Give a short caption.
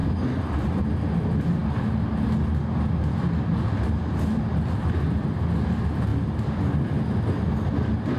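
Underground funicular car (Metro Alpin, built by Von Roll) running uphill through its tunnel, heard from inside the car: a loud, steady, low rumble of the running gear on the rails.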